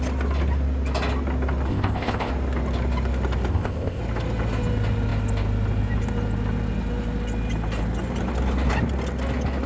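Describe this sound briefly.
Heavy earthmoving machinery's diesel engine running steadily, with frequent metallic clanks.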